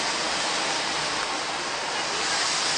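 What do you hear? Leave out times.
Steady, loud rushing hiss with no distinct events.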